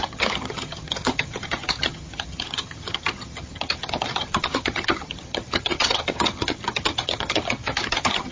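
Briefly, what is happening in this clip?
Typing on a computer keyboard.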